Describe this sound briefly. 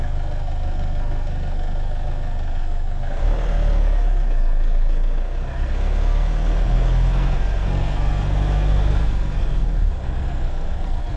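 Vehicle on the move, a steady low rumble with a hum.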